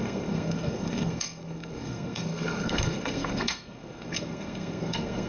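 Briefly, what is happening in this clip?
Small, sharp plastic clicks and taps, a handful of separate ones, as a small part is worked into a plastic scale-model truck cab by hand and with a slim tool.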